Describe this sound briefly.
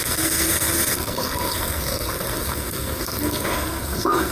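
Eel pieces sizzling on a wire grill over a charcoal fire.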